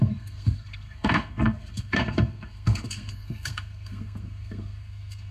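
Knife and garlic cloves knocking and tapping on a wooden cutting board, a quick run of sharp knocks in the first three and a half seconds, then a few fainter taps. A steady low hum runs underneath.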